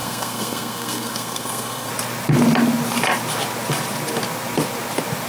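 Mostly quiet room with a few light taps and handling noises of hands and card packs on a desk; the loudest is a single dull knock about two seconds in.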